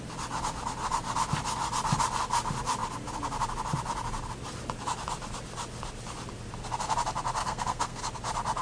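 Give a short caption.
Soft 9B graphite pencil scratching on sketchbook paper.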